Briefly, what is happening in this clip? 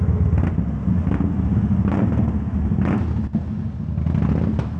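Cruiser motorcycle engine running at low speed as the bike is ridden slowly into a garage, with a few sharp clicks.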